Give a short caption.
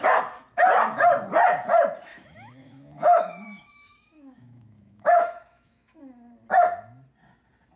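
Small dog barking: a rapid run of sharp barks.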